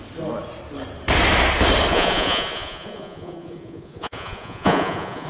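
Barbell loaded with rubber bumper plates dropped onto the gym floor: a loud crash with the steel bar and plates ringing and rattling as it settles, dying away over a second or so. A second, shorter thud comes near the end.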